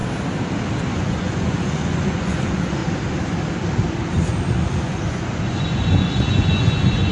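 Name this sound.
traffic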